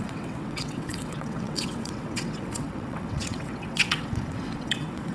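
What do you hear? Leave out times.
Close-up mouth sounds of someone eating lechon roast pork with their hands: wet chewing, biting and lip-smacking, made of many short clicks.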